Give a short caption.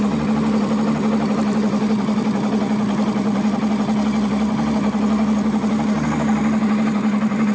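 Evinrude E-TEC 150 two-stroke V6 outboard running steadily with its cowling off. The engine has a throttle position sensor problem.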